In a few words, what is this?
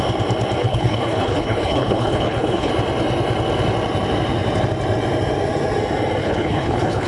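tractor engine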